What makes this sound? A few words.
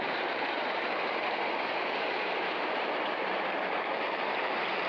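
water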